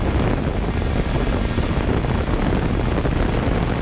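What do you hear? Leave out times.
3DR Solo quadcopter's electric motors and propellers running steadily, heard from on board with wind rushing over the microphone.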